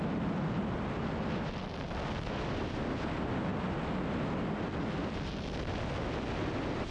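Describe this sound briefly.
Wind rushing over the microphone together with a snowboard's base and edges scraping over packed snow at speed.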